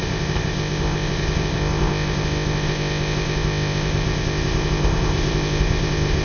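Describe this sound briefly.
Loud, steady electrical mains hum: a buzz with many overtones over a hiss, with scattered faint static crackles, picked up on the nest camera's audio line. No bird call is heard.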